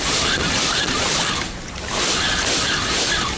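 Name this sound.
water lapping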